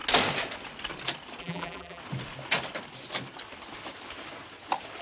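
Irregular knocks and dull thumps from horses and a man moving about at a wooden hitching rail, with the sharpest knock about a third of a second in.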